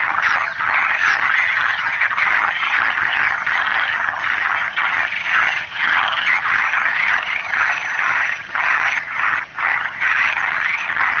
Portugal - Frogs at the lake of the Mistérios Negros Trailhead, Biscoitos
Frogs chatting in the lake at the start of the Mistérios Negros walk near Biscoitos.
Recorded on an H2n XY mics.